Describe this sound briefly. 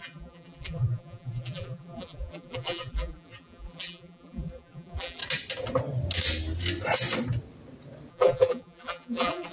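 Metal breaker-panel cover being fitted onto an old panel box: irregular clicks, taps and short scrapes of sheet metal against the box as it is shifted and lined up.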